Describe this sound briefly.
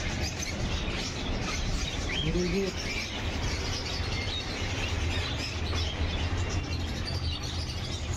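Many caged small birds chirping together in a constant, dense din of overlapping chirps, over a steady low hum.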